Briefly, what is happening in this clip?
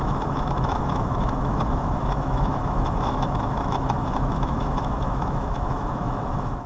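Steady engine and tyre noise of a car cruising on a highway, heard from inside the car.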